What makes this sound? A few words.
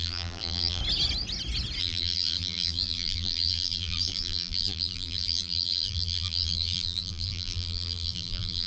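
duck flock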